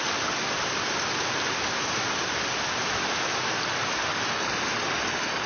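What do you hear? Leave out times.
Heavy rain pouring down on trees and ground: a loud, steady, dense hiss with a fine crackle of drops.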